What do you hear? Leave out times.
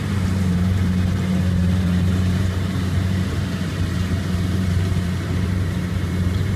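Combine harvester engine running steadily in a rice field, a low even drone.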